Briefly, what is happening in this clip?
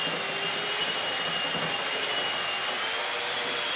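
Power drywall sander with a vacuum hose attached, running steadily as it sands dried joint compound on sheetrock.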